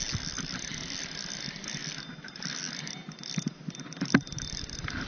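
Spinning reel being cranked to reel in a hooked fish: a steady mechanical whir from the reel's gears, with a couple of sharp clicks near the end.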